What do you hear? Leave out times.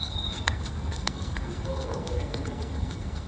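Scattered small clicks and taps of a screwdriver and small plastic and metal camera parts being handled on a work surface, over a steady low hum.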